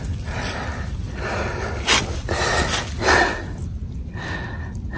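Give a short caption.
A person breathing hard in quick, repeated breaths, out of breath from spinning a hand drill for a friction fire.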